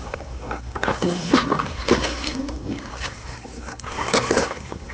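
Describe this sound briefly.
Irregular splashing and sloshing in shallow muddy water, with a few sharper splashes.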